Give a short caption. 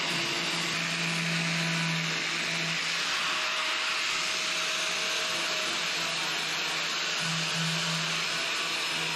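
Angle grinder running steadily with its disc grinding down steel body panel, the steady motor hum under a continuous gritty rasp of metal being ground.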